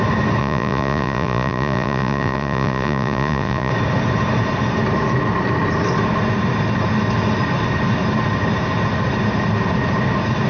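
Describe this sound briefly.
Vertical milling machine running with a ball end mill cutting into a hardened broken rocker-cover bolt in a motorcycle cylinder head. It makes a steady high whine over a rumble.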